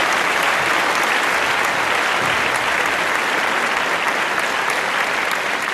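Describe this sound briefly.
Theatre audience applauding steadily as the last chord of a jazzy show tune cuts off.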